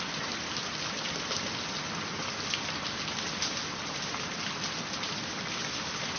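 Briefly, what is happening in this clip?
Soft, steady rain falling, with scattered single drops ticking through it.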